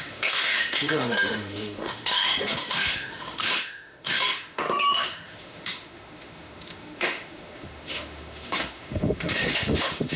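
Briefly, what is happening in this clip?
Rusty square steel tubing clanking and scraping against other steel parts and the concrete floor as it is handled and fitted, in irregular clusters of metallic knocks and clinks.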